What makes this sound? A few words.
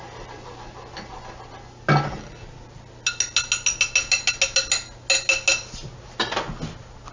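glass bowl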